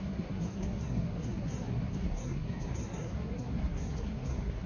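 Short high-pitched chirps repeating irregularly, about two or three a second, over a steady low rumble.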